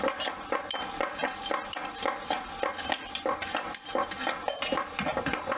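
Hammer blows on red-hot knife steel over an anvil, several sharp metallic strikes a second with a ringing undertone: the finishing cross-forging (jumonji kitae) of a blade.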